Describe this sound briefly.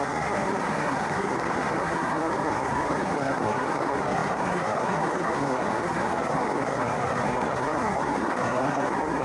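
Rotax 912UL flat-four engine and propeller of a Kolb MK3 ultralight droning steadily in flight, under a heavy rush of air noise.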